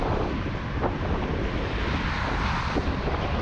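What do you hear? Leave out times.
Wind rushing over the microphone of a camera on a moving vehicle, a loud steady noise mixed with road noise.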